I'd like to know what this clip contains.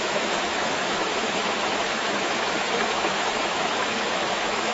Soundscapes > Nature
riverbank river flow
I recorded this sound by a riverside in France, in the early evening of a summer’s day. The microphone is ZOOM H6.
flow, river, water